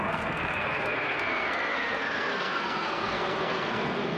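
Jet engines of a formation of Sukhoi Su-35S fighters, each with twin AL-41F1S afterburning turbofans, flying past. A loud, steady rushing noise with a high whine that falls steadily in pitch as the jets go by.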